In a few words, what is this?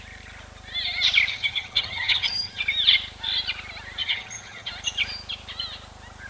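bird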